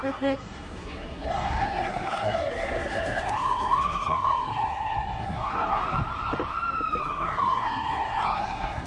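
Emergency vehicle siren wailing, starting about a second in. Each cycle climbs quickly in pitch, then slides down over about two seconds, repeating again and again.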